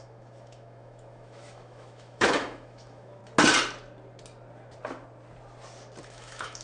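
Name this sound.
object handling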